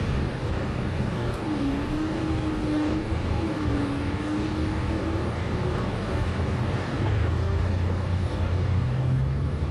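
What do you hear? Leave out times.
Inside a New Flyer Xcelsior articulated bus at highway speed: a steady low engine drone with road noise.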